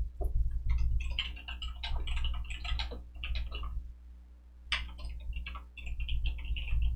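Typing on a computer keyboard: two quick runs of keystrokes, starting about half a second in and again about four and a half seconds in, over a faint low rumble.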